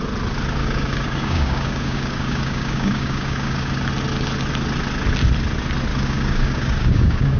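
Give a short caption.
A vehicle engine idling with a steady low hum.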